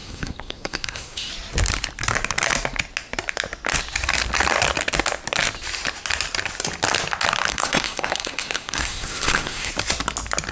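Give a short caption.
Parchment (baking) paper crinkling and crackling as it is rolled and pulled out from under a cake.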